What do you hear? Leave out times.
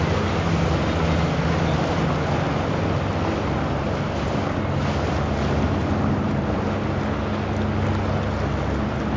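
Boat engines running under way, with water rushing along the hull.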